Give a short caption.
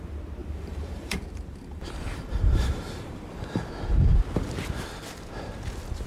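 Irregular metal clanks and knocks as the steel bars and rails of a creep feeder frame are handled and shifted, with softer bumps between the sharper strikes.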